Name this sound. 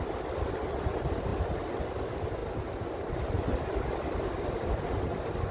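river rapids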